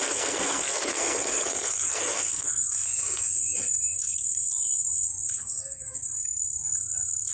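Steady high-pitched insect trill running on, with a noisy hiss over the first two and a half seconds and scattered small clicks and short chirps after it.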